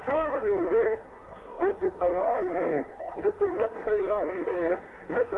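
Only speech: a man preaching into a microphone, his voice rising and falling in long, swelling phrases.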